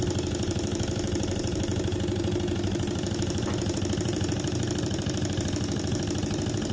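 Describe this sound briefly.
Model Stirling hot-air engine running steadily at speed while belt-driving its small generator.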